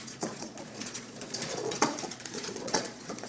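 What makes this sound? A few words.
dog claws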